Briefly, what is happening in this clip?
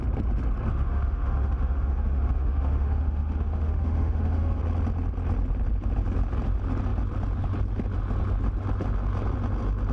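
Racing kart engine running hard at speed, heard close up from a camera mounted on the kart itself; loud and steady throughout.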